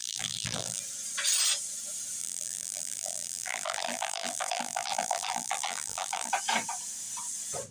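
Steady steam hiss from a pressure cooker on a gas stove. About three and a half seconds in, a quick, irregular clicking rattle joins it and lasts about four seconds.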